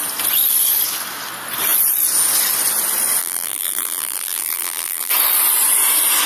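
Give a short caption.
HSP Brontosaurus Pro RC monster truck driving about under its brushless electric motor: a motor whine with tyre noise over the ground, swelling and fading as it makes its runs.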